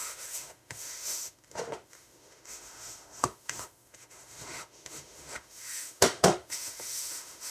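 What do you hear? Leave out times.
Heavyweight gessoed watercolour paper being smoothed and creased flat, with hands and a scissors handle rubbing and scraping along the fold. A few sharp knocks break in.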